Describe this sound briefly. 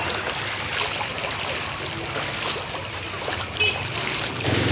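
Motorcycle engine running while riding through floodwater, with water swishing and splashing around the wheels.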